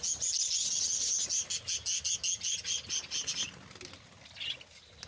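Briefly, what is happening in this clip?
Budgerigars chattering: fast runs of high, rapidly repeated chirps.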